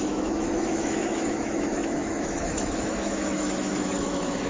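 Traxxas TRX-4 RC crawler's electric motor and gearbox whirring steadily as it drives slowly over dry leaves, with a thin high whine above it.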